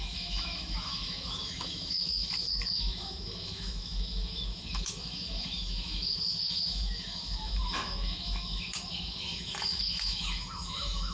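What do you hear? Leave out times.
Crickets trilling steadily.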